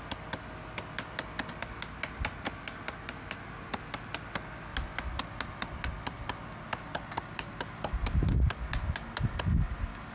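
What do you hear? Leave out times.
A knife blade hacking over and over into a whole peeled green papaya to score it for shredding.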